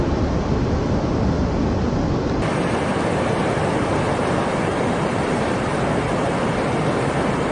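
Steady rush of whitewater rapids churning around a capsized swimmer and kayak. About two and a half seconds in, the deep rumble drops away and the rushing turns brighter and hissier.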